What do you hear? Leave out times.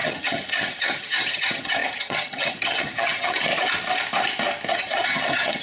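A metal spoon stirring a foamy glue-and-shaving-cream slime mixture in a plastic tub.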